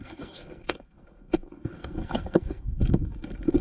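Irregular knocks, taps and scuffs as a caught fish is handled into a styrofoam cooler box, busier in the second half.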